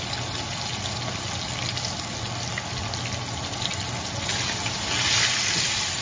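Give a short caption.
Bacon sizzling in a screaming-hot cast iron skillet.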